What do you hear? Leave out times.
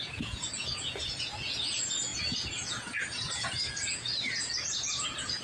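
Songbirds chirping and calling all around in many short, quick notes, with faint footsteps on a dirt path.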